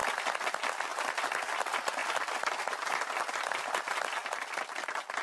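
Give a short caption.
Crowd applauding.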